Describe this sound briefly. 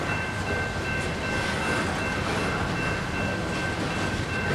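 Loaded coal hopper cars rolling past at a grade crossing, wheels rumbling and clacking over the rail joints.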